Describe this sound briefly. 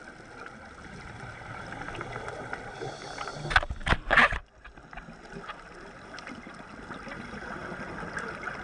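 Muffled underwater noise through a camera housing: scuba divers' regulator breathing and exhaled bubbles.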